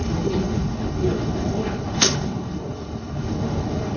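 A single sharp tap on a glass tabletop about two seconds in, as tarot cards are handled, over faint room sound.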